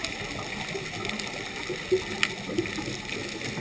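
Underwater ambience picked up by a submerged camera: a steady muffled wash of water noise, with a few sharp clicks a little past halfway.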